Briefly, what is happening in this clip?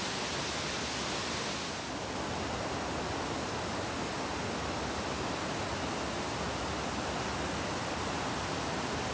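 Steady rushing of whitewater as the Presque Isle River pours over rock ledges and falls.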